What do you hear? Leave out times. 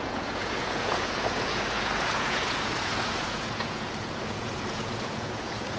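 Rushing water and surf from boat wakes.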